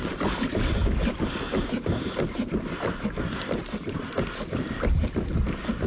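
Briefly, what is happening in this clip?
Water lapping and slapping against a plastic kayak hull, with wind on the microphone and scattered clicks and knocks from handling a spinning rod and reel.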